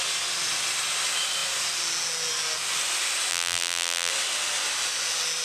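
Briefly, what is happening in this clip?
Electric angle grinder with a cutting disc running and cutting through a thick plastic water can: a loud, steady whir and rasp, the motor's pitch wavering up and down as the disc is loaded by the cut.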